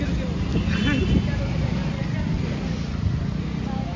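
A motor vehicle engine running close by, a steady low rumble, with brief bits of people talking about a second in.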